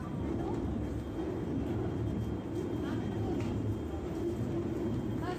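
Steady low rumble of heavy vehicles in a busy transit station, with faint voices of people around.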